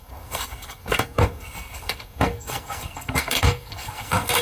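Plastic five-gallon bucket lid and pour spout being worked open by hand: several irregular sharp clicks and knocks.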